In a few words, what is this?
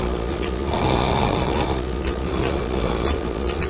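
potato peeling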